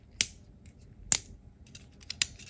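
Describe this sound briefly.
Plastic clicks and snaps of a small transforming ambulance robot toy as its jointed parts are folded and swivelled by hand. The clicks come irregularly.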